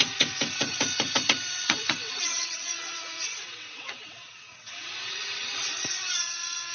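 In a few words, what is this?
power saw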